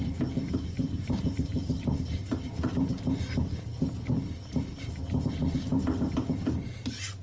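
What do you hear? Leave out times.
Back-and-forth strokes on a wet Japanese natural whetstone.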